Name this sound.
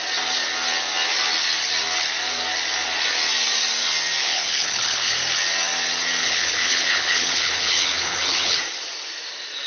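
angle grinder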